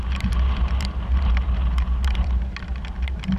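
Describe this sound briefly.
Motorcycle engine idling, a steady low rumble, with scattered light ticks and taps over it.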